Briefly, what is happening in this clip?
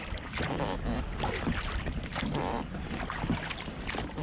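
Oars rowing an inflatable dinghy: irregular splashes of the blades and knocks of the oars in their locks over a steady hiss of water and light wind.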